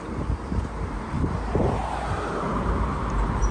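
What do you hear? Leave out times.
Road traffic passing close by.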